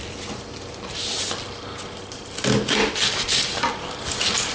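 Knife cutting leek on a wooden cutting board: a couple of sharp knocks of the blade on the board about halfway through, then a few lighter cuts near the end.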